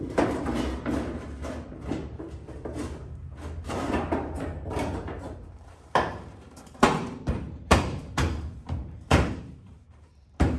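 Sheet-metal door skin being fitted onto a 1970 AAR 'Cuda door: scraping and light knocking as the panel is pushed into place, then, from about two-thirds of the way in, a run of about eight sharp metal knocks under a second apart, each with a short ring.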